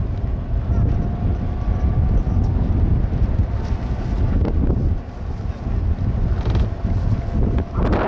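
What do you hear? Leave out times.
Wind buffeting the microphone of a camera riding on a moving vehicle.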